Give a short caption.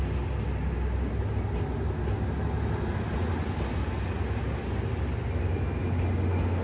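JR Shikoku 2700 series diesel multiple unit pulling out of the platform.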